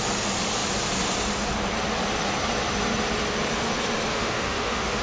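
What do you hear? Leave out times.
SEPTA electric commuter train standing with its onboard equipment running.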